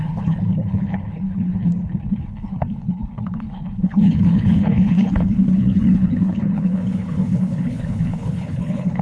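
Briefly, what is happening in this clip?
Underwater sound of a scuba diver's regulator breathing: a steady low rumble.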